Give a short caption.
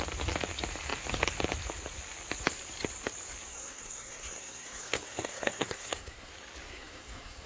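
Steady rain falling on the bush, with many small drop ticks.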